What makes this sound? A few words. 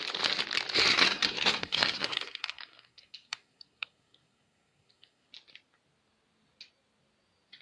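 plastic packaging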